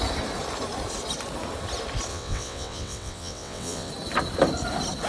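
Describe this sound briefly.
Electric RC rock crawler's motor and gears whining faintly as it creeps up a wooden plank, the whine rising and falling in pitch.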